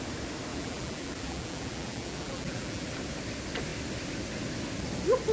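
Steady rush of flowing river water. About five seconds in comes a brief call, falling in pitch.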